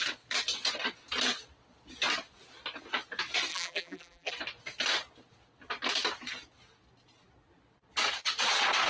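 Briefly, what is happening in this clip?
Rustling of a towel and its paper sublimation transfer as hands slide and smooth them across a heat press platen. The rustling comes in irregular bursts.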